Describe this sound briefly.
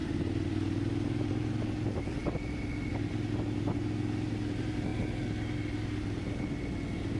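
Motorcycle engine running at a steady, even speed while being ridden, its pitch holding nearly level.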